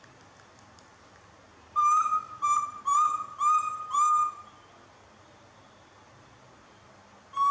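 Baby macaque cooing: five short, clear, high calls in quick succession, then one more a few seconds later. They are the plaintive calls of an infant left alone.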